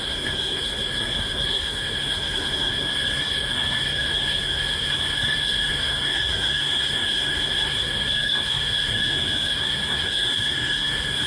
華龍巷, 埔里鎮Nantou County - In the woods
In the woods, Cicada sounds
Zoom H2n MS+XY